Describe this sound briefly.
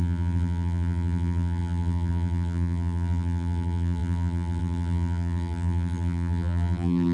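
Off-road vehicle's engine running under way.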